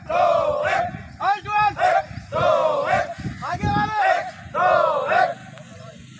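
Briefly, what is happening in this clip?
Marching drill cadence.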